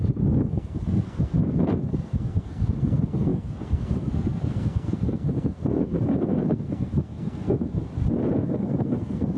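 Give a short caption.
Gusty storm wind blowing across the microphone: a loud, low rushing noise that swells and drops unevenly from gust to gust.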